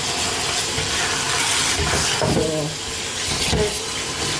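Cold tap water running onto cooked spaghetti in a plastic colander in a stainless-steel sink, with hands tossing the pasta to cool it so it stops cooking. Two sharp knocks come about halfway through.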